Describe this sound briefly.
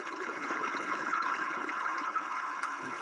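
Scuba regulator breathing underwater.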